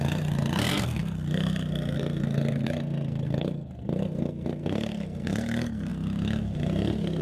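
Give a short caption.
Can-Am Outlander XMR 1000R ATV's V-twin engine revving as the quad pulls away.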